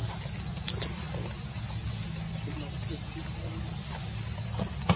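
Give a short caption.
Steady, high-pitched insect chorus holding two pitches, with a few scattered sharp clicks over a low background rumble.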